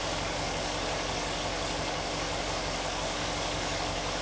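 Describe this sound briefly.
Subaru Impreza WRX STI's EJ20 turbocharged flat-four idling steadily, heard in the engine bay with its mechanical valvetrain noise, which the owner judges to be quite small with the oil and fuel additives in.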